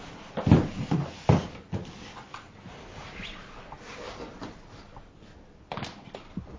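Handling sounds on a wooden floor: two heavy thumps about half a second in as a cardboard box is set down, rustling and shuffling of clothes and a shoulder bag, then another knock about five and a half seconds in as the bag is put down.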